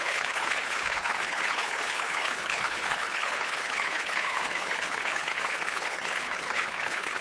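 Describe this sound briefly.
Live audience applauding.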